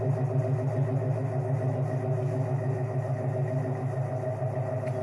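1988 Ford Mustang GT's 5.0 V8 idling steadily through a catalytic-converter-deleted exhaust with Flowmaster mufflers, a deep, even pulsing burble from the tailpipes.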